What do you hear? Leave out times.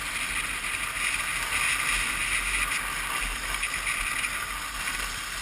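Wind buffeting the microphone during a fast downhill drift trike run, over the steady hiss of hard plastic trike wheels rolling and sliding on asphalt, the hiss swelling in patches.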